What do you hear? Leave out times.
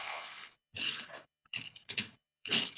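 Plastic bubble wrap crinkling and crackling as it is handled and pulled off a small diecast model car.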